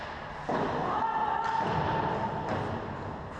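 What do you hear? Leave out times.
Ice hockey play in a rink.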